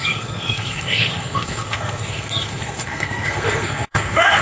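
Native chickens clucking softly with short, high calls scattered through. Just before the end, a rooster starts a loud, long crow.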